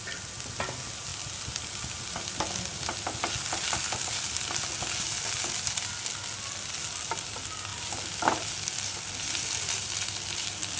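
Sliced onions and dried mackerel sizzling in a hot pan as they are stirred with a wooden spatula, with a steady hiss and scattered clicks and scrapes of the spatula against the pan, one louder knock about three-quarters of the way through.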